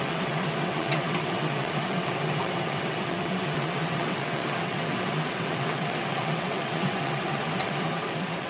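Steady low hum with an even hiss, broken by a few faint clicks, fading out at the very end.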